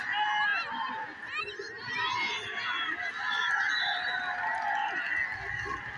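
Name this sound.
crowd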